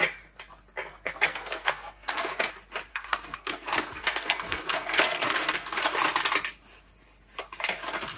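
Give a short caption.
Plastic snack bag crinkling and rustling in long bursts as a young macaque paws at it and reaches inside.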